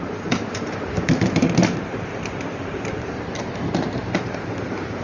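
Scattered light clicks and taps of plastic toy dishes and pieces handled on a plastic table, busiest between about a half and one and a half seconds in.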